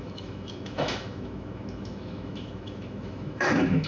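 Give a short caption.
An aluminium Coca-Cola can being opened.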